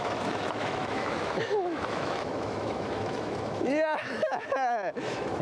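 Steady rushing noise of wind on the microphone and tyres rolling on a gravel path while cycling, with a person laughing about three and a half seconds in.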